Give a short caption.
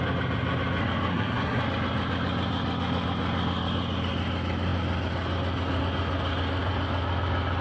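PT-91M main battle tank's V-12 diesel engine idling steadily with a deep, even rumble.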